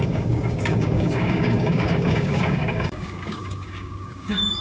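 Indistinct room noise with a steady low hum, which drops abruptly about three seconds in to quieter room tone carrying a faint steady tone.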